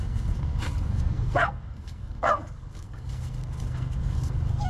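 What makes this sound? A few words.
dog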